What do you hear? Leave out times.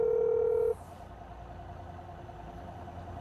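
Telephone ringback tone through a phone's speaker while a call rings unanswered.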